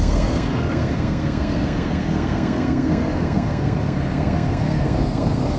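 Dirt bike engine running while the bike is ridden, buried in a steady, loud rushing noise.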